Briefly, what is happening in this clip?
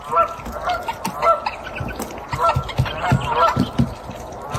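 Flock of geese honking faintly over and over, many calls overlapping, a sound of geese gathering up before heading south.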